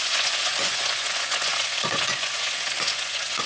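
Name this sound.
frying food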